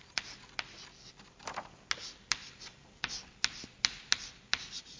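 Chalk on a chalkboard writing letters: an irregular run of faint taps and short scrapes as each stroke is made.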